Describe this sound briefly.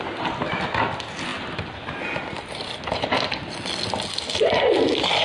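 Cardboard shipping carton being opened by hand: packing tape and cardboard flaps tearing, with paper and plastic crinkling, in irregular bursts that get loudest and busiest late in the stretch.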